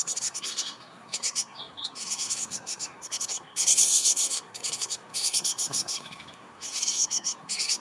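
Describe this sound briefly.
Great tit nestlings begging for food in chorus.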